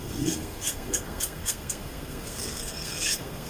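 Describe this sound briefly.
Yuma closed-comb double-edge safety razor with a Derby blade scraping through lathered stubble on the neck: a faint series of short rasping strokes at an uneven pace.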